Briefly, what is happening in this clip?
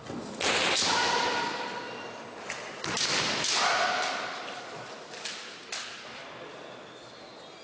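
Kendo bout: bamboo shinai clacking against each other and bare feet stamping on a wooden floor.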